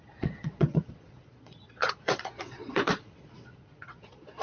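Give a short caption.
An Archival ink pad dabbed again and again onto a clear stamp in a plastic stamp-positioning tool.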